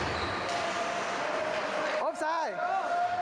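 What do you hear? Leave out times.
Ice hockey play in an indoor rink: scattered sharp knocks of sticks and puck and pucks striking the boards.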